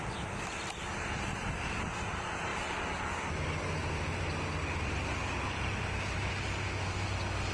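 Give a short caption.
Twin engines and propellers of a Top Flite C-47 radio-control model plane buzzing steadily in flight overhead.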